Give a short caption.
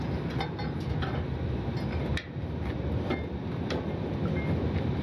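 A heavy truck's diesel engine running, with scattered metal clanks and knocks as tie-down chains are pulled off a lowboy trailer.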